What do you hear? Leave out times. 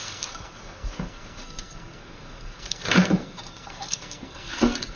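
Food-prep clatter: irregular knocks and clinks of kitchen utensils, trays and containers.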